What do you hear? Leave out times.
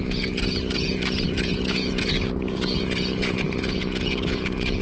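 A steady motor drone at one constant pitch.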